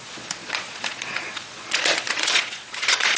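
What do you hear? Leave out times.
Clear plastic packet of coriander seeds crinkling and crackling as it is handled, in a run of sharp, irregular crackles.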